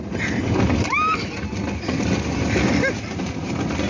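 Hard plastic Tuggy toy tugboat being dragged on a tow strap over asphalt: a loud, continuous rough scraping rumble of the hull on the road, with a rising whoop about a second in.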